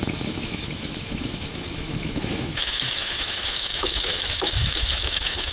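Fish frying in oil in a pan: a loud, steady sizzling hiss that starts suddenly about halfway through. Before it only a faint low background rumble is heard.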